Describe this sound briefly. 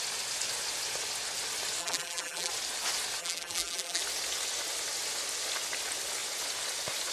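Palm weevil larvae frying in oil in a wok: a steady sizzle, with a few single sharp pops.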